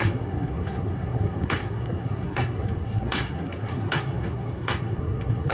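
A blade chopping into a tree trunk: seven sharp strikes, a little under a second apart.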